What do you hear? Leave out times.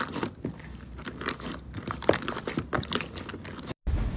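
Hands squeezing and kneading a thick slime, giving many small sticky crackles and pops.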